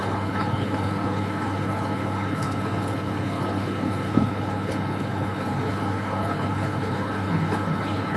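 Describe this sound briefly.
Steady electrical hum of a running household appliance, with a fixed higher whine over it. Faint small clicks and mouth sounds of someone eating rice, fried fish and boiled string beans with the fingers come through it.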